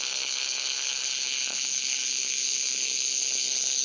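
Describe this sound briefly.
AC TIG welding arc from a Longevity Tigweld 200SX buzzing steadily while tack-welding aluminum.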